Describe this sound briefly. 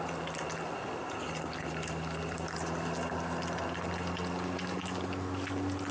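European badger chewing and crunching chips: a steady run of small, sharp crunching clicks from its mouth, over a faint low hum.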